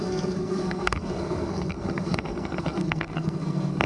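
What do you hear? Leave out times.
Cabin noise of a CRJ-200 regional jet decelerating on the runway after landing: a steady rumble from its rear-mounted GE CF34 turbofans and the airflow.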